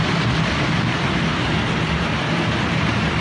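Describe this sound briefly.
OO gauge model train running on the layout's track, a steady rolling noise of wheels on rail with the motor's hum.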